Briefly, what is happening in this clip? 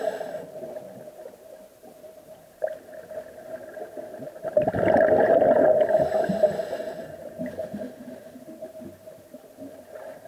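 Scuba diver breathing out through a regulator underwater.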